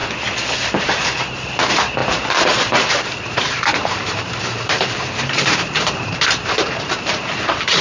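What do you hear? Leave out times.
Plastic crinkling and rustling in short, irregular crackles as plastic wrap is wound around the legs and the plastic tarp beneath shifts.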